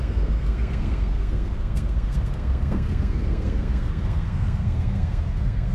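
A steady, loud, deep mechanical rumble and hum.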